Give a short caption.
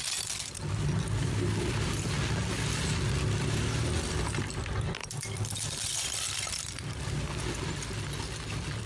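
Dry, brittle flakes of roasted multani mitti (Fuller's earth clay) scooped by hand and dropped back onto the heap.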